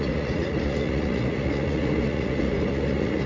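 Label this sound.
gas stove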